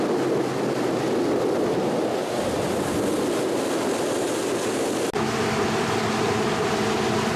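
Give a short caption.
Boat moving along a river: a steady rush of wind and water.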